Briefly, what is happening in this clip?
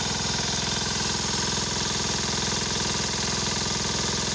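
BCS walk-behind power tiller with a Lombardini engine running steadily while its rotary tines till the soil.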